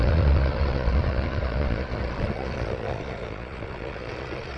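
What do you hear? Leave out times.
Mahindra Novo 655 DI 4WD tractor's four-cylinder diesel engine running under load as it pulls a leveler over tilled soil.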